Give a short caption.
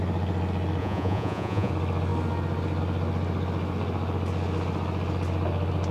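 Fishing boat's engine running steadily, a low even hum.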